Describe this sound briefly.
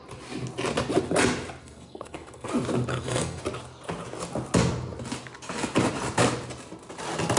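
A cardboard box being pulled at and cut open with scissors: irregular scraping, rustling and tearing of cardboard, with a few sharp knocks.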